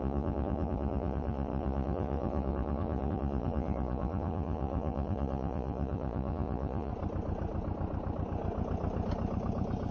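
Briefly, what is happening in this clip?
Small tractor engine running steadily with an even, fast beat while it pulls a rear-mounted subsoiler through the soil.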